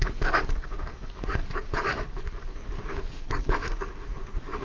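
Penbbs fountain pen with a fine mini Fude nib writing fast, joined-up strokes on lined notebook paper: a string of quick, irregular nib scratches as the same word is written over and over.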